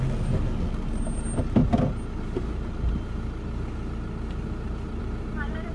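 Steady low rumble of a car's engine running, heard from inside the cabin, with a brief faint voice near the end.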